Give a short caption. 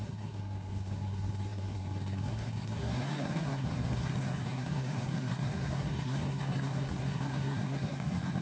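A large vehicle engine idling steadily.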